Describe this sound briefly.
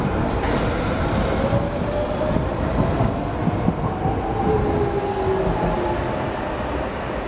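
Docklands Light Railway train running close by on its track: a rumble of wheels on rail with the electric traction motors whining.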